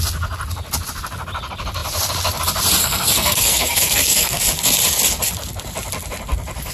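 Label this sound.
dog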